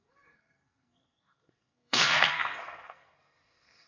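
A single shot from a PCP R8 pre-charged pneumatic air rifle: a sharp report about two seconds in that dies away over about a second.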